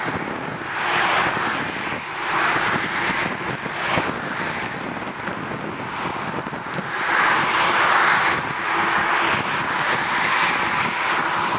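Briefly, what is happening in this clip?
Steady rush of wind over the microphone and road noise while riding a bicycle beside highway traffic.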